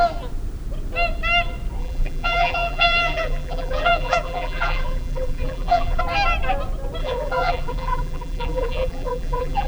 Dumfries, UK - whooper swan soundscape ...
whooper swan soundscape ... xlr sass to zoom h5 ... bird calls from ... curlew ... wigeon ... mallard ... time edited unattended extended recording ...
Alba / Scotland, United Kingdom, 3 February 2022, 18:05